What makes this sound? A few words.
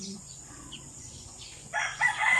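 rooster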